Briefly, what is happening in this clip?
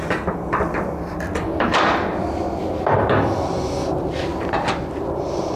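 Aviation snips cutting a notch into a sheet-metal standing seam roof panel: a series of sharp metallic snips as the jaws close through the metal.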